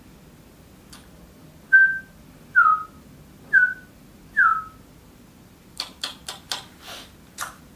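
Four short whistled bird peeps, about one a second, each dipping slightly in pitch: a person whistling in imitation of a caged bird. They are followed by a quick run of sharp clicks.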